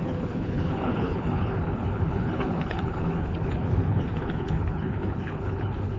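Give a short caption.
A vehicle's engine running steadily with road and wind noise, heard from on board while driving, with a few faint clicks over the rumble.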